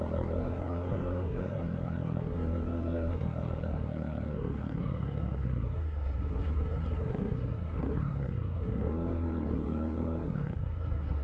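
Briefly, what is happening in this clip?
Bajaj Dominar 400's single-cylinder engine through an Akrapovic slip-on muffler, with the catalytic converter replaced by a resonator, pulling under way.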